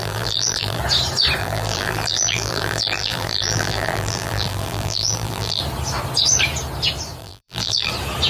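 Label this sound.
bird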